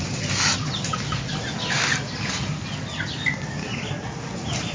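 Two dogs playing, with scuffling noises, plus a few short chirp-like calls in the background.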